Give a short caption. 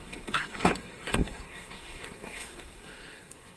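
Doors of a 2007 Toyota Innova being handled.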